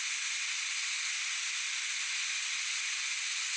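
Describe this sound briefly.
Blow lamp flame burning with a steady loud hiss as it heats a steel bracket in a vice so it can be bent.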